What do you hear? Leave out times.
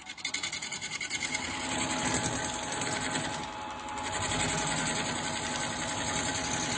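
Wood lathe spinning a rough, off-round tree-stump blank while a hand-held turning tool roughs it down: a steady motor hum under a rapid, even chatter of the tool cutting the uneven wood. The cutting noise eases off briefly a few times as the tool comes off the work.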